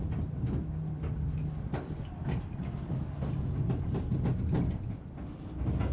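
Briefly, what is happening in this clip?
Open-air trailer tram in motion.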